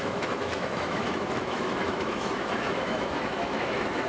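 Service tram and its steel-wheeled flatbed platform car rolling past close by, wheels running on street rails in a steady rumble, with a few sharp clicks a little under half a second in.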